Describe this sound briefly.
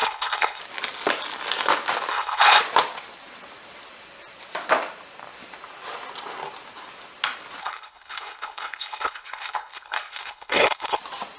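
Clear plastic blister packaging and its cardboard backing card crinkling and crackling as a diecast toy car is unboxed by hand.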